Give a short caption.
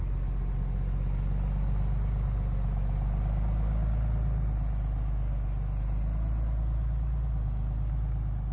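Heavy construction machine's diesel engine running steadily, with only slight rises and falls in level.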